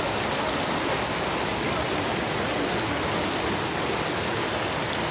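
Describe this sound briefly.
Heavy rain falling steadily on trees and vegetation, with a few sharper drop taps.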